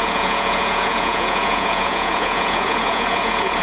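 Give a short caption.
RA2 diesel rail bus idling steadily while it stands at the platform, a constant engine hum.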